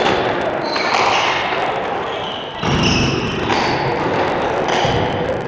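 Squash ball striking the walls and rackets during a rally, heard as repeated sharp thuds ringing in the court.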